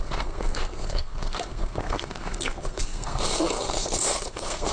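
Close-miked eating: a person biting and chewing a sauced chicken leg, with short wet mouth clicks throughout. A longer, louder bite into the meat comes a little past halfway.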